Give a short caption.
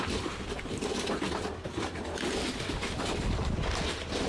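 Wind buffeting the microphone with a low rumble, under repeated clicks and rustles of hard plastic card holders and sleeves being shuffled through by hand.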